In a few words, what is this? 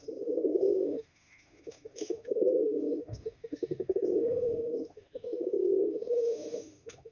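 pigeon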